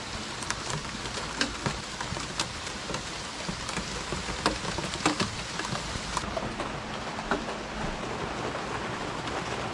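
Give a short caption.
Steady rain falling on a wooden deck and the trees around it, an even hiss with many scattered sharp taps of nearby drops.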